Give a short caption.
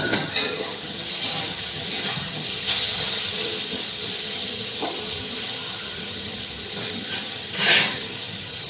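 Vegetable pieces sizzling in hot oil in an iron kadai, stirred with a metal ladle.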